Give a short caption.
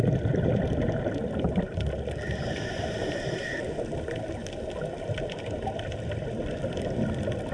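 Underwater sound on a scuba dive.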